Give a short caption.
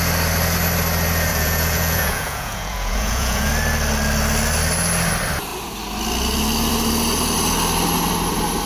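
Bulldozer's diesel engine running under load.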